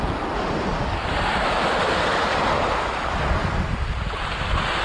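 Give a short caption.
Small waves washing onto a pebble beach, with wind buffeting the microphone.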